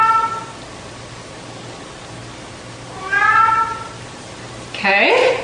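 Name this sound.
cat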